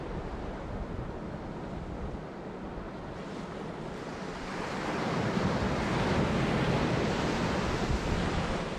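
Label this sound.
ocean waves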